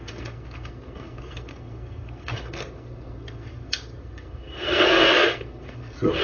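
Loud hiss of static from the speaker of a Candle JCTV0500 5-inch colour TV, in two bursts of about a second each, after a few faint handling clicks. The set is powering up again after its regulator transistor was resoldered.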